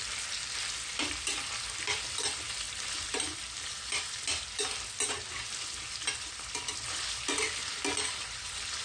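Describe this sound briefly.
Sliced onion and garlic sizzling in oil in a small stainless steel pan while being sautéed.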